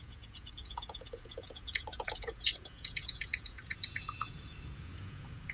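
Pop-pop boat's candle-heated boiler running: quick, irregular little pops and drip-like blips as water pulses through its straw exhaust tubes. It ends in one sharp click.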